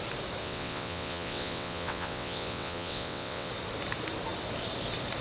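Outdoor woodland ambience: a steady soft background hiss with scattered faint high chirps. Two sharp high clicks come about half a second in and near the end.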